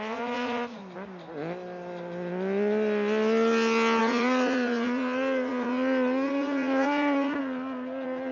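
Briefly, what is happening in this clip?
Piaggio Ape Proto three-wheeler with a swapped-in Triumph 675 inline-three motorcycle engine, driven hard and drifting on snow.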